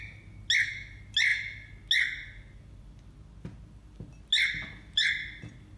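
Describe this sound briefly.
Cockatiel giving short, sharp single-note calls, about fourteen of them: a quick run of four.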